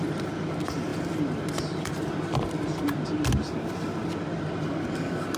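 A steady low hum with scattered light clicks and two dull thumps, one about two and a half seconds in and one about a second later.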